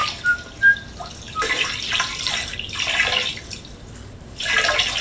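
Water dripping in a small, echoing restroom: a few short pitched drips in the first second and a half, then soft splashing hiss.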